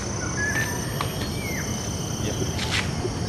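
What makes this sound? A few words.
motorcycle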